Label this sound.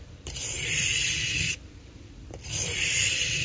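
knife sharpening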